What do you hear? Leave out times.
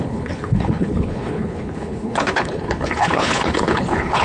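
Water sloshing and splashing against the side of a small boat, with scattered sharp knocks and clicks of gear being handled while a halibut is unhooked at the waterline.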